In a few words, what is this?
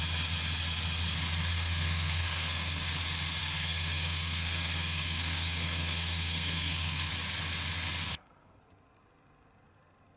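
cordless drill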